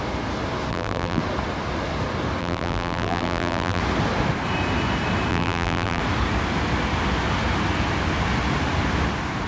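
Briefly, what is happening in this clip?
Steady outdoor rumble of road traffic, with wind on the microphone.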